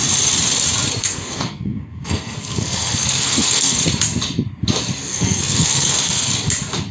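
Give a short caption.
Motor-driven knitting machine carriage clattering along the needle bed, pulled by a DC motor under joystick control.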